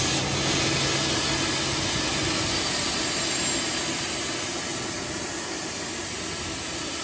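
Mobile diesel-driven screw air compressor running under load: a loud, steady rushing hiss over a low engine hum. Near the end the hiss cuts off suddenly, leaving a quieter running sound.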